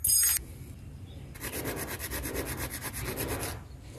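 A small hand file scraping quickly back and forth across the cut end of a thin metal rod, in short strokes about ten a second for around two seconds. It follows a brief metallic clatter near the start.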